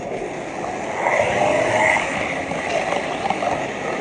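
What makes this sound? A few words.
model train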